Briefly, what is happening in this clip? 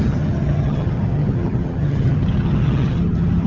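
ATV (quad bike) engines running with a steady low drone as the quads are ridden over snow.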